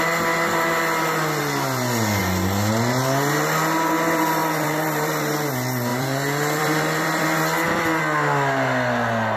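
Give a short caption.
Two-stroke handheld gas cut-off saw cutting galvanized steel pipe: the engine revs high and its pitch sags again and again as the blade bites into the pipe.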